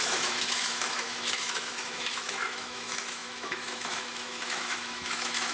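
Omega NC900HD slow masticating juicer running, its auger crushing celery stalks: a steady motor hum under irregular crunching. The fibrous celery is being run through last to clear the leftover greens out of the auger.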